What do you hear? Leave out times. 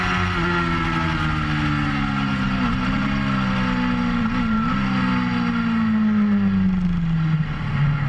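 2004 Suzuki GSX-R600's inline-four engine through a Werx aftermarket exhaust, heard onboard at track pace.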